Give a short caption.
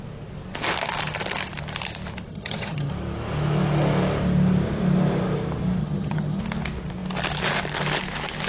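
Thin plastic packaging crinkling in three bouts as a bag of RJ45 connector plugs and its wrapping are handled.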